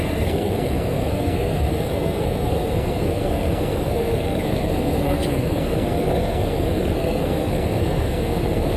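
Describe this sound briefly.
Steady, even cockpit noise on the flight deck of an Airbus A330-300 in descent: airflow and jet engine sound, mostly low in pitch.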